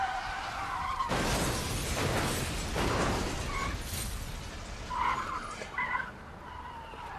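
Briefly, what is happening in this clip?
Sound-designed car crash over a black screen.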